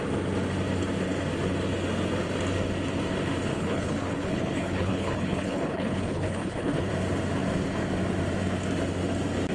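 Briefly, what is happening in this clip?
Kubota combine harvester's diesel engine running, a steady low drone mixed with the machine's mechanical clatter.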